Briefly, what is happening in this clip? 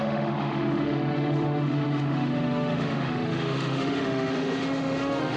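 Piston engines of Zlin Z-50 aerobatic propeller planes droning steadily in flight.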